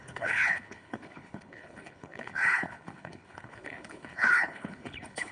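A crow cawing four times, short harsh calls spaced unevenly a second or two apart, over faint knocks of a horse's hooves on packed dirt.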